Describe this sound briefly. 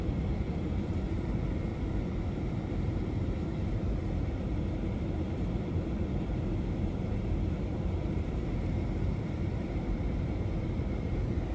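Steady cabin noise inside a Boeing 737-800 on approach: a low rumble of its CFM56 turbofan engines and the airflow past the fuselage, with a faint steady whine.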